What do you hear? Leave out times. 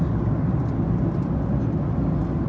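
Steady airliner cabin noise of a Boeing 737-8 MAX in flight.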